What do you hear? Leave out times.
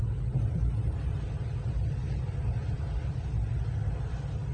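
Steady low rumble of a moving train, heard from inside the carriage.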